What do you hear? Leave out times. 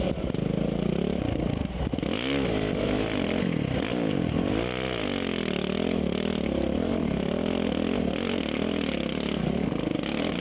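Dirt bike engine running under load off-road, revs rising and falling again and again as the throttle opens and closes, with clattering and occasional knocks from the bike on the rough ground.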